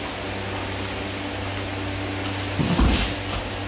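A single dull thump about three seconds in, with a few faint rustles and clicks around it: bare feet and bodies of two grapplers shifting and landing on foam mats during a jiu-jitsu drill. Under it runs the steady low hum of a floor fan.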